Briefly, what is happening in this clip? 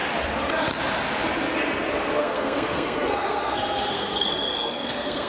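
Indoor futsal play in a large echoing hall: the ball is kicked and bounced on the wooden floor again and again, with players' voices calling out throughout.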